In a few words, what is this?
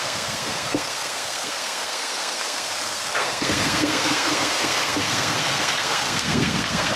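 rain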